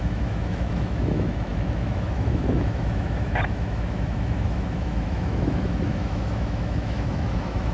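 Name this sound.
fire truck siren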